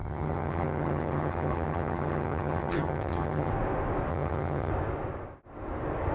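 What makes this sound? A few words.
airplane cabin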